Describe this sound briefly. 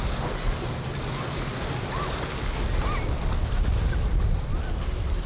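Yamaha jet boat running at speed past the shore, its engine and hull spray over rushing waves.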